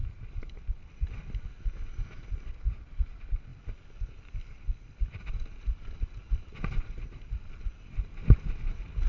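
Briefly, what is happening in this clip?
Mountain bike running fast down a rough dirt and rock trail: tyres rumbling over the ground, with frequent knocks and rattles from the bike as it hits bumps.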